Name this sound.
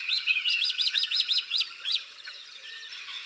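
birds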